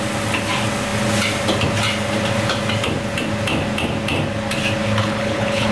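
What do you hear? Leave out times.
Metal ladle and spatula clanking and scraping against a large wok while stir-frying rice.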